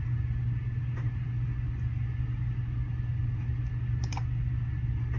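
A few soft clicks on the laptop, three in all with the loudest in the middle, over a steady low hum.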